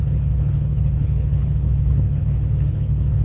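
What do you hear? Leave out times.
Diesel locomotives of an approaching Norfolk Southern freight train: a steady low engine rumble that slowly grows louder as the train draws closer.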